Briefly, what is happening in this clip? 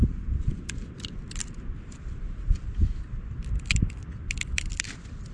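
Knife shaving a piece of wood to make kindling for a fire: irregular short scrapes and cracks, a dozen or so, over a low rumble of wind on the microphone.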